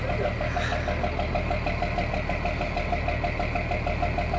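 Small boat's engine running steadily, a low hum with a regular beat about five times a second.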